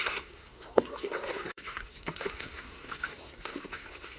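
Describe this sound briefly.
Water splashing and trickling in a stainless steel bowl as lemongrass, chilies and leaves are washed by hand, in irregular bursts.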